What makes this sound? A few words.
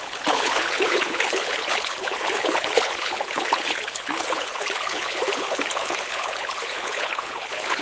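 river water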